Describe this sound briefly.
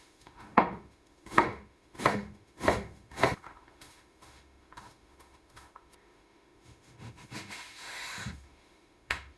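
Chef's knife chopping vegetables, onion among them, on a wooden cutting board.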